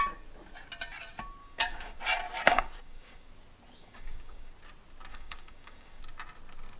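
Metal clanks, taps and scrapes as a car head unit's metal chassis is handled and slid down into its metal mounting bracket. The sharpest clank, with a brief ring, comes about a third of half a second in, with more knocks around one and a half and two and a half seconds in.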